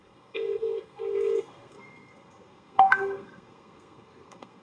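Telephone tones: a low double ring sounds twice in quick succession. About three seconds in comes a sharp click and a brief higher beep, as a phone call is being connected.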